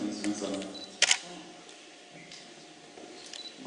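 A single camera shutter click, a quick double snap, about a second in, after the last words of a voice through the microphone.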